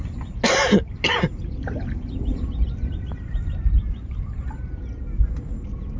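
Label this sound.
cough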